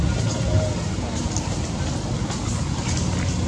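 Steady low rumbling background noise.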